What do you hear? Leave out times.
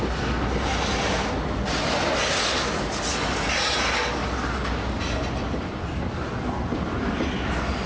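CSX double-stack intermodal freight train's well cars rolling past at close range: steel wheels clacking over the rail joints over a steady low rumble, with repeated louder bursts of rattle and wheel noise.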